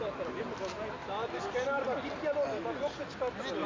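Several men talking at once in the background, with no clear words: chatter among people standing on an outdoor football pitch.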